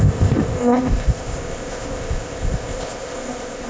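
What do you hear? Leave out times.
Honeybees buzzing steadily around an open hive, a continuous even hum. A few brief knocks break it.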